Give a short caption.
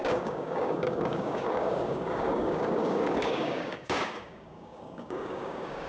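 Skateboard tricks on concrete: sharp pops and landing clacks.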